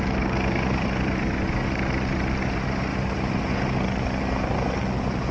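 Mi-8-type helicopter close by, its rotors and engines running steadily as it flies low to land.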